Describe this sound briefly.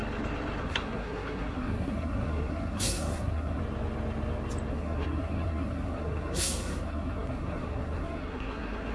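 Road grader's engine running steadily.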